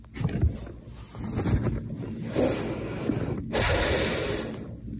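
Breathy exhales and rustling right at a phone's microphone, with a couple of low bumps near the start and a stronger hissing rush in the second half.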